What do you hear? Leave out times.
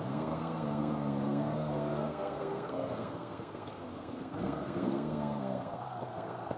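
Enduro dirt-bike engines revving in repeated bursts, the pitch swinging up and down as the riders work the throttle climbing a steep forest trail.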